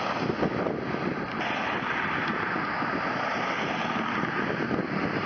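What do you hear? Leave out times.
Jet engines of an Aer Lingus Airbus A330-202 at takeoff power on its takeoff run.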